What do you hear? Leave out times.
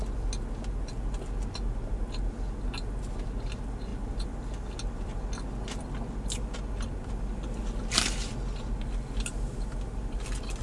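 Close-up chewing of a plant-based cheeseburger.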